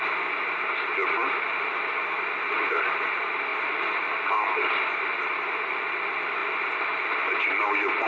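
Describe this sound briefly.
Radio receiver speaker hissing steadily.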